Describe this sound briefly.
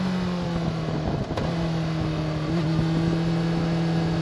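Sport motorcycle engine heard from an onboard camera, with heavy wind rush while it brakes from high speed and the engine pitch drops in steps as it downshifts.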